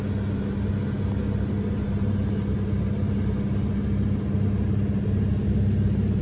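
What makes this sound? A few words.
fan motor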